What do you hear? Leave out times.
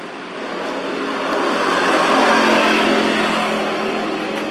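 A motor vehicle passing by.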